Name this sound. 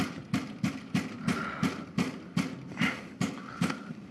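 door knocking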